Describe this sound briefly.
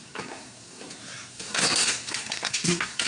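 Metal clattering and scraping as the bottom broiler drawer of a gas range is worked and a disposable aluminium foil pan with a steak is slid in onto the broiler rack: a few light knocks.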